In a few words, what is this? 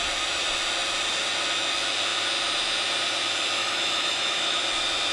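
hydraulic pump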